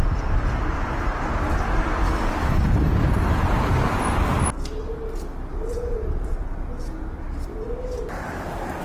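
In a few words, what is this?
pigeon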